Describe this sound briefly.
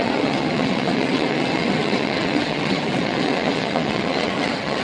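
Long freight train of domed covered hopper wagons rolling past at close range, the wheels clattering on the rails.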